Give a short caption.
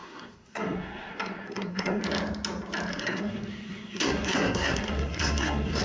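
Ratchet wrench clicking in several long runs as the steel caliper mounting bolts are spun in on the front spindle.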